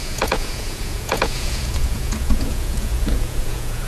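Computer mouse button clicks, two quick pairs of sharp clicks in the first second and a half, then a few faint keyboard taps, over a low steady hum.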